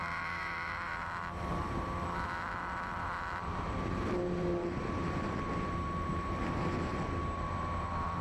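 E-flite Apprentice's electric motor and propeller whining steadily in flight, heard from an onboard camera with wind noise over it; extra higher tones join briefly near the start.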